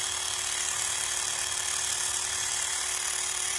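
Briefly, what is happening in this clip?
Mi portable electric tyre inflator running steadily with an even hum, pumping air into a flat car tyre that has just been repaired with a plug strip.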